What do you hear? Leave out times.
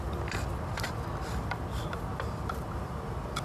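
Screwdriver turning a screw into the trolling motor's plastic head housing.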